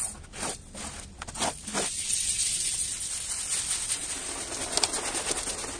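Stiff-bristled push brush scrubbing a soaked, foamy carpet: a steady wet swishing rasp from about one and a half seconds in. Before it there are a few short, low pitched sounds.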